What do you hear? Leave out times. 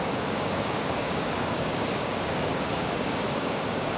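Steady rushing of river water pouring over a weir.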